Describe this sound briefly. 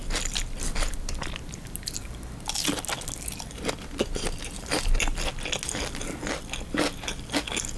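Chewing of a deep-fried breaded cutlet.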